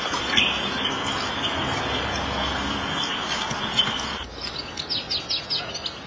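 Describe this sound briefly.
Water pouring and splashing into a plastic basin as a puppy is bathed, with a nightingale singing.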